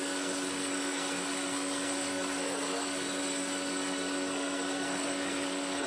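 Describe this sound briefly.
CNC plate drilling machine running steadily while it bores holes in a metal plate. It makes a constant hum with a thin high whine over an even mechanical hiss.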